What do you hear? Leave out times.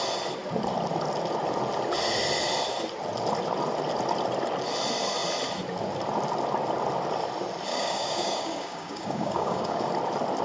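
Scuba diver breathing through a regulator underwater.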